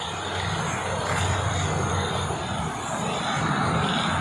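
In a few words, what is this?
insects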